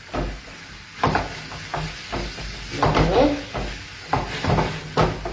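Nervetti and cherry tomatoes sizzling in a metal frying pan while being stirred, the spoon scraping and knocking against the pan every second or so.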